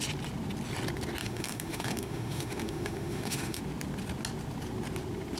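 1991 Stadium Club baseball cards being slid and flipped through by hand, giving soft irregular clicks and rustles of card stock, with a sharper click about four seconds in.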